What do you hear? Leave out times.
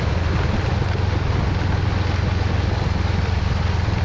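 Motorcycle engine running steadily at low revs as the bike rolls down a gravel track, with a constant low rumble and a hiss of tyre and gravel noise over it.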